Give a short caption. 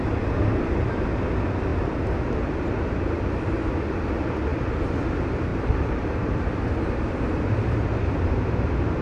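JR West 103 series electric train running along the line: a steady rumble of wheels on rail.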